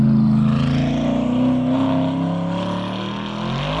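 Loud car engine note held at steady revs, its pitch sliding down near the end, with a rushing whoosh coming in at the very end.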